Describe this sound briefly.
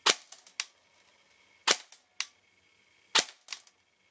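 Single shots from a battery-powered airsoft electric gun (AEG) fired one at a time through a chronograph, about seventeen sharp pops.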